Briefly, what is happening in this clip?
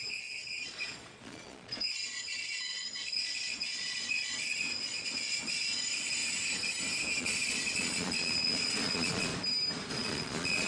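Passenger cars rolling past on a curve, the wheels squealing against the rail in high thin tones, with some clicking over the rail joints.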